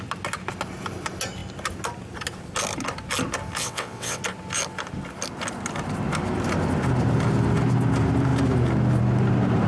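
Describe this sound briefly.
Hand tools clicking and clinking on metal as the fasteners are worked out of a GY6 scooter's plastic fan cover.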